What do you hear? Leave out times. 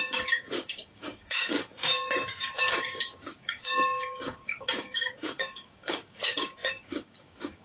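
Metal spoon and fork clinking and scraping against a ceramic bowl while eating: a run of sharp clinks, several ringing briefly, with softer clicks between.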